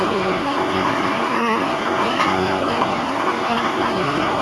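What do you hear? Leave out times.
SY-HD38 automatic square-bottom paper bag making machine running.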